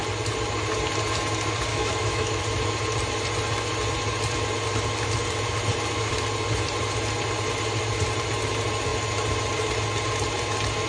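Stand mixer running steadily at speed, its motor humming evenly as the beater mixes a batter of creamed butter and sugar while eggs are added.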